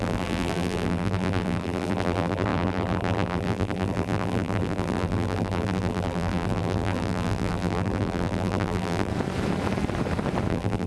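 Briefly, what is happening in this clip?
DJI Phantom 2 quadcopter's four electric motors and propellers buzzing steadily in flight, close to the microphone on board, the pitch shifting up and down as the throttle changes. Wind rushes over the microphone.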